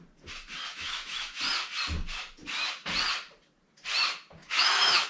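A Milwaukee M18 Fuel brushless impact driver running in about nine short trigger pulls, its motor whining up in pitch on each, with low thuds between the bursts.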